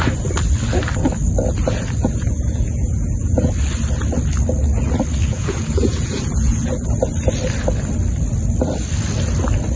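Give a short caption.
Footsteps and rustling as someone walks through tall dry grass, with many short scattered crackles of stems brushing and snapping. Wind rumbles on the microphone underneath, and a steady high-pitched drone runs throughout.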